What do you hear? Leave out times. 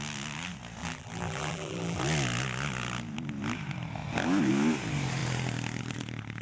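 Motocross motorcycle engine revving, its pitch rising and falling again and again as it rides the track.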